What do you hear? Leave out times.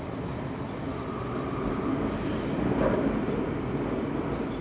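Running noise of an Eidan N05-series subway train heard from inside the car.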